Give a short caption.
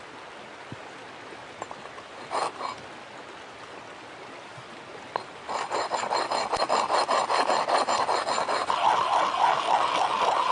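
Rhythmic rasping strokes, like filing or scraping by hand, in two stretches with quieter gaps and a few clicks between.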